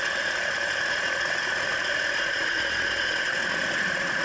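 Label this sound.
paramotor engine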